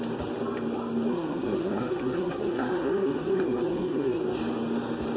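Steady low machine hum with two held tones, the higher one dropping out about four and a half seconds in, and a few faint ticks.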